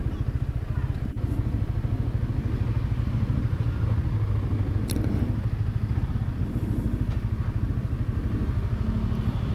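Motorcycle engine running steadily at low revs, a low even putter.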